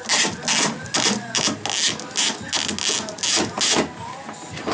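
Socket ratchet clicking in short back-and-forth strokes, about two to three a second, as a 10 mm socket backs out a headlight mounting bolt. The clicking stops about three and a half seconds in.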